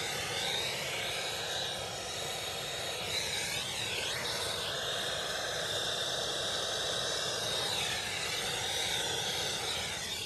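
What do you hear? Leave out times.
Handheld gas torch flame hissing steadily while heating copper refrigerant line joints for soft soldering, its tone wavering a few times.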